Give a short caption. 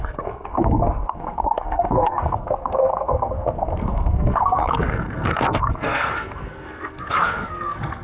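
Muffled water gurgling and sloshing from a camera dipped below the sea surface, broken by irregular knocks and rubbing as a gloved hand scrubs a boat's hull underwater.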